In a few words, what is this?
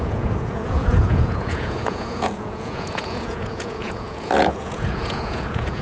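honeybees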